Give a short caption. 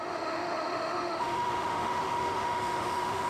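Stationary disc sander running while a small round part, spun in a cordless drill, is pressed against the disc and sanded round, with a steady grinding rub.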